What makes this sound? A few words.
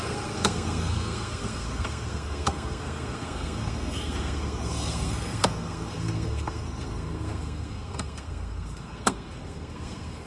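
car engine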